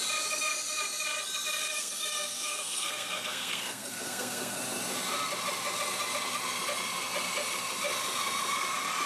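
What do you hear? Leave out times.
Bandsaw running and cutting through mahogany guitar neck blanks: a steady tone over the hiss of the blade in the wood.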